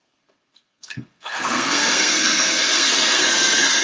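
Handheld vacuum cleaner sucking up sawdust. A short knock about a second in, then the motor starts about one and a half seconds in and runs steadily and loudly.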